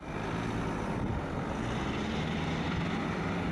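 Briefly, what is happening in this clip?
Police car sirens in a slow rising-and-falling wail.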